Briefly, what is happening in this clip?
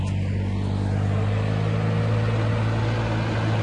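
Tractor engine working near the camera.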